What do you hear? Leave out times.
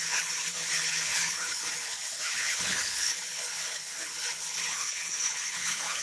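A hand-held power tool running with a steady high-pitched whine.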